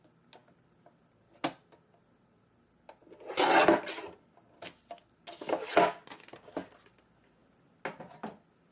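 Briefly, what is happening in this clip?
Sliding-blade paper trimmer cutting a sheet of paper: a click of the trimmer.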